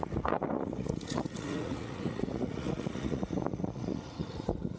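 A four-wheel-drive vehicle driving with its engine running, with frequent short knocks and rattles throughout.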